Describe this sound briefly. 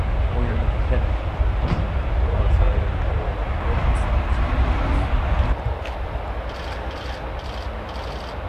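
Football training ground.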